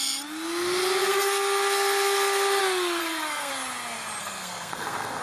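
Electric angle grinder's cutoff wheel cutting through a stock Ford ball joint. About half a second in, the motor's whine dips, then rises to a higher pitch as the wheel runs free and holds there. From about three seconds it falls steadily as the grinder spins down.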